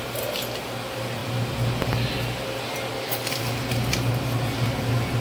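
A low, steady hum that swells and fades slightly, with a few light clicks.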